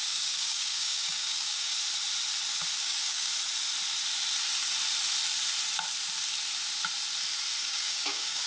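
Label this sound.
frying bacon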